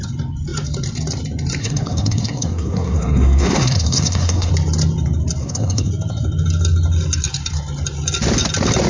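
Budgerigars shuffling in a nest box: scattered scratching and rustling of claws and feathers, over a low steady hum, with a thump about three and a half seconds in.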